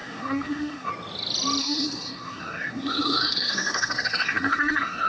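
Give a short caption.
Animal chorus of frogs and birds.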